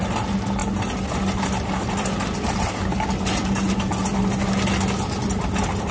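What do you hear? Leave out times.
Shopping cart rolling across a smooth store floor: a steady rattling hum from its wheels and wire basket.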